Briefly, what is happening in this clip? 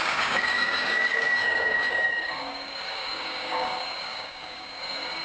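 MTH RailKing O scale Blue Comet steam locomotive and cars running on three-rail track, with wheel and motor noise clattering on the rails.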